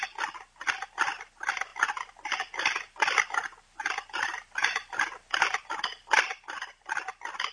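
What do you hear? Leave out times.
Wooden pump drill spinning its spindle into a wooden hearth board.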